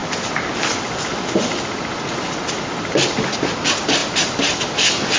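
Paintbrush stroking and dabbing oil paint onto a stretched canvas: faint scratchy strokes, with a quick run of them from about two and a half seconds in, roughly four a second.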